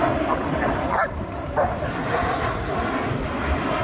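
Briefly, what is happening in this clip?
Steady rumble of an airplane passing overhead.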